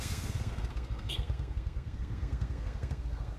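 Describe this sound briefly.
Royal Enfield single-cylinder motorcycle engines idling with a steady low, rough thump.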